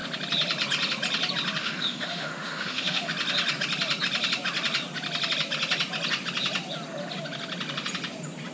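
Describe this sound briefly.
Chorus of many birds chirping and calling at once, with many overlapping notes.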